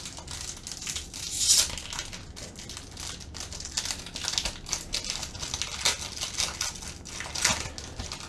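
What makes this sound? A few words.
foil wrapper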